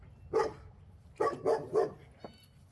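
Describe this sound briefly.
A dog barking: about nine short barks in uneven groups.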